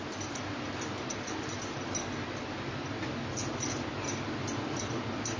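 Soft, irregular little pats and sticky smacks of oiled hands pressing a ball of adhirasam dough flat on the palm, over a steady low hum.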